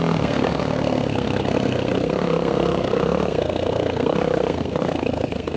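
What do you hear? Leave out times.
Motocross dirt bike engine heard close up from a helmet-mounted camera, revving up and down in pitch as the bike rides the dirt track and shifts through its gears.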